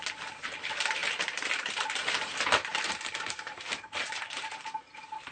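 Thin plastic piping bag rustling and crinkling in the hands, with irregular small clicks, as a piping nozzle is fitted into its cut tip.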